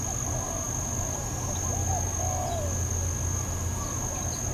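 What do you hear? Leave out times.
Steady high-pitched chorus of night insects such as crickets over a low hum.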